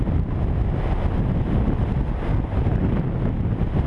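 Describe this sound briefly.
Wind buffeting the microphone of a handlebar-mounted action camera on a bicycle coasting fast downhill: a steady, loud, low rumble.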